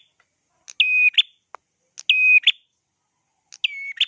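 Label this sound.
songbird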